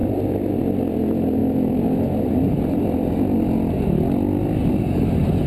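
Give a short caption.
KTM dirt bike engine riding over slickrock, heard close up from the rider's own bike. The throttle goes on and off continually, so the engine note keeps rising and falling.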